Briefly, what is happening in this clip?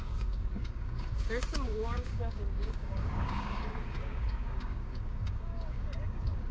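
Steady low rumble of a car idling while parked, heard from inside the cabin, with faint voices now and then.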